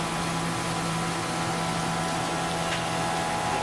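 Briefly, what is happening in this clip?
Kitamura Mycenter horizontal machining center face-milling a part under flood coolant. The machine gives a steady hum with a constant tone, under the hiss of coolant spray and cutting.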